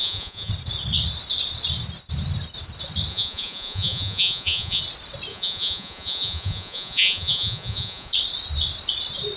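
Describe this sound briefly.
Stormy outdoor ambience.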